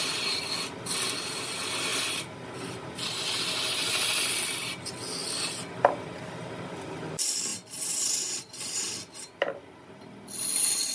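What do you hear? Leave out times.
Scraping or rasping on wood in repeated, uneven strokes with short pauses between them.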